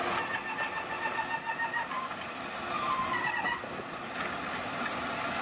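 An automated side-loader garbage truck's diesel engine running, with whining tones from its hydraulic arm that shift in pitch, one falling away about three and a half seconds in, as the arm lowers a wheelie bin.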